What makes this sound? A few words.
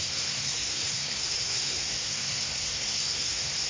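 airbrush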